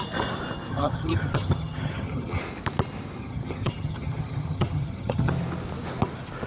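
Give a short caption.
A basketball is being dribbled on an outdoor hard court: repeated sharp bounces, some in quick runs.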